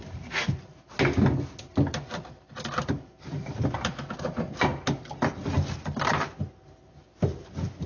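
Hand pop-rivet gun being worked to set rivets in a steel plate: a string of irregular sharp clicks and knocks of the gun's jaws and a wooden block pressed down on it against the metal.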